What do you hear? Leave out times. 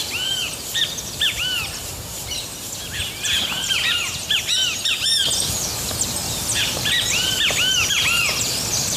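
Birds chirping in repeated clusters of short, arching calls.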